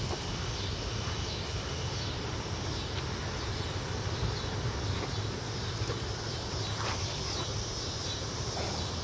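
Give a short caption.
Steady outdoor background with a high, even insect chorus and a low rumble, broken now and then by soft clicks and taps of footsteps on concrete.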